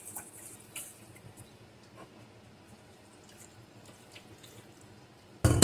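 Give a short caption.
Rinsing white rice in a stainless-steel saucepan at a stainless-steel sink. Faint swishing of the rice in water comes first.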